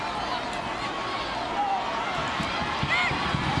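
Stadium crowd ambience: a steady murmur with a few faint distant voices and shouts from the field.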